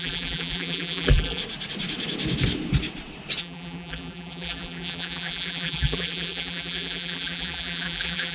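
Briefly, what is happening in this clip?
400-grit sanding stick rubbed rapidly back and forth over a plastic model-kit part, smoothing down a mould line: a steady, fine scratchy rasp.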